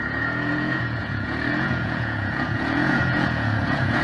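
Quad ATV engine running as it drives toward the listener, growing steadily louder, with the revs rising and falling a few times.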